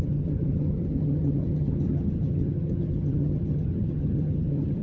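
Steady low drone of a Boeing 737-800's CFM56-7B jet engines at climb power, with the rush of air over the fuselage, heard from inside the passenger cabin during the climb after takeoff. A faint steady hum sits above the drone.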